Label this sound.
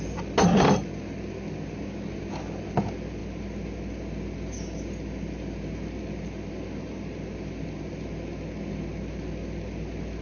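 pouring liquid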